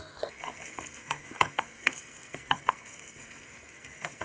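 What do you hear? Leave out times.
Spatula scraping and tapping irregularly against a nonstick wok while fried rice is stirred and broken up on low heat, over a faint frying sizzle.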